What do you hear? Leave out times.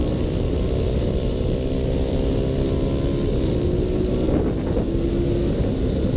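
Onboard sound of a CG-class racing motorcycle's single-cylinder engine held at high revs.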